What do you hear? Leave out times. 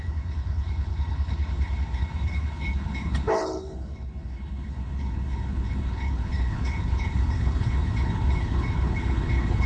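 CSX GE AC44CW diesel locomotive rumbling as it moves slowly along the track, sounding three short blasts on its multi-note horn.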